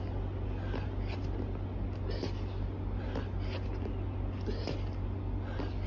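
Burpees on a concrete court: four sharp slaps of hands and sneakers hitting the ground, about two and a half seconds apart, with softer scuffs between them. A steady low hum runs underneath.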